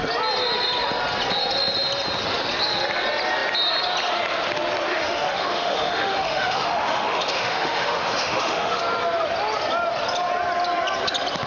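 Live basketball game sound in a large gym: a ball bouncing on the hardwood court, with players' and spectators' voices in the background.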